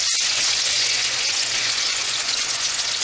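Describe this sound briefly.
Beaten duck egg and chopped green vegetables sizzling in hot oil in a wok.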